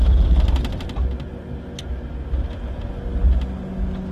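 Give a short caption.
Komatsu forestry harvester working a felled conifer, heard from inside the cab: the engine and hydraulics run steadily, with a hum that strengthens as the head's feed rollers drive the stem through the delimbing knives.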